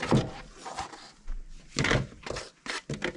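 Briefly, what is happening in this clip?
Large chef's knife cutting through golden potatoes and knocking down onto a plastic cutting board.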